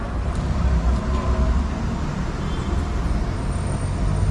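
Outdoor street ambience dominated by a steady low rumble.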